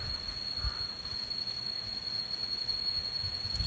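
A faint, steady high-pitched tone held at one pitch over quiet background hiss.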